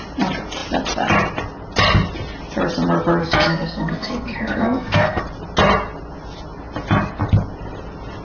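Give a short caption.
A tarot deck being shuffled by hand: irregular sharp taps and slaps of the cards.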